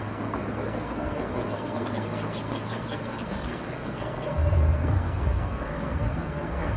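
Narrow-gauge steam train running along the valley at a distance, a steady low rumble that grows louder about four and a half seconds in. A bird trills briefly in the middle, a quick run of high notes.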